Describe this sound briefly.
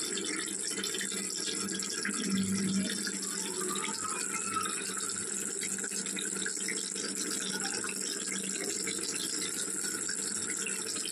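Chicken curry simmering in a kadai on a gas stove: a steady bubbling hiss.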